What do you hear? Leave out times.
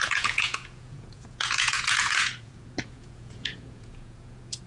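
A Distress Mica Stain spray bottle being shaken hard.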